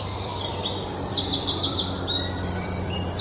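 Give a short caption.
Birds chirping and trilling over a steady outdoor background: short high notes scattered throughout.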